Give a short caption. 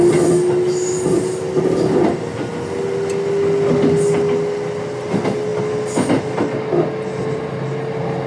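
Kintetsu 5200 series electric train running, its Mitsubishi GTO-VVVF traction drive and motors whining with a pitch that climbs slowly as the train gains speed.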